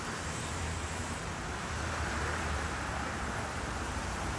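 Steady city street traffic noise with a deep low rumble.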